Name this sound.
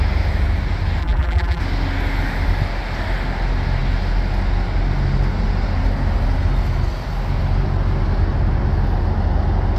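truck engine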